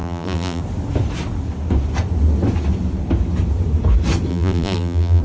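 Scattered light knocks and clicks over a low rumble: footsteps and handling noise as someone moves about inside a cargo trailer with a wooden floor.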